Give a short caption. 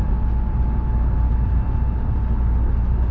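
Nankai 12000 series electric train running at speed, heard from the cab: a steady low rumble of wheels on rail with a thin motor whine that rises slowly in pitch.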